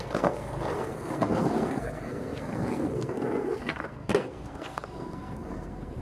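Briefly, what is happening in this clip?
Skateboard wheels rolling on concrete, with a couple of sharp clacks of a board striking the ground.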